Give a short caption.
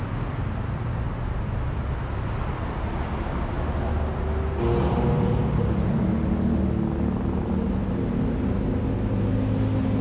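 Road traffic passing below: a steady low rumble of vehicles.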